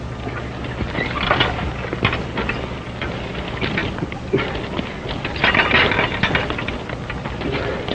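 Irregular shuffling and light clatter of harnessed horses shifting about on dirt, with a few louder clusters of knocks, over the steady low hum of an old film soundtrack.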